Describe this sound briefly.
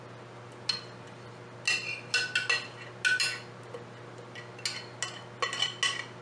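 A utensil clinking against glass dishes as marinated chicken and sauce are emptied into a glass Pyrex baking dish.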